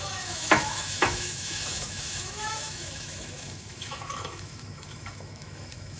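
Silicone spatula stirring milk into a hot butter-and-flour roux in a saucepan, with a soft sizzle that slowly fades. Two sharp knocks come about a second and a half and a second in.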